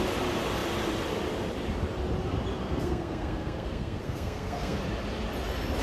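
Moving escalator running with a steady mechanical rumble and hum, over the general noise of a busy shopping mall.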